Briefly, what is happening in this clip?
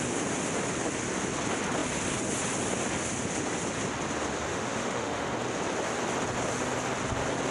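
Steady rush of wind on the microphone of a camera riding on a moving motorbike, with the motorbike's engine faint underneath.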